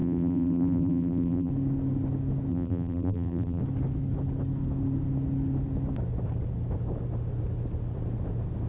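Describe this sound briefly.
Motorboat engine running at speed with wind buffeting the microphone, a steady hum over rushing noise.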